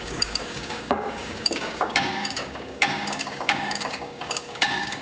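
A string of sharp, irregular metal clanks and knocks, some with a short ring: hand tools striking and working steel as the bell housing bolts on a John Deere 550 dozer's engine are loosened.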